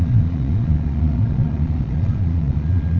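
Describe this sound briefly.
Aircraft pushback tug's diesel engine running steadily with a loud low rumble while it moves an Airbus A380 on its nose gear. A faint beep repeats at a regular pace behind it.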